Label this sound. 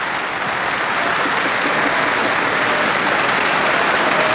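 audience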